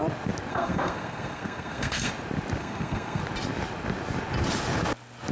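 Metal rolling pin rolling out pizza dough on a board, a steady rubbing rustle with a few soft knocks as a metal cake pan is handled and greased.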